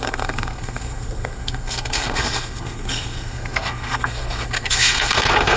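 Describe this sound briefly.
Paper rustling and handling of a picture book as its pages are turned.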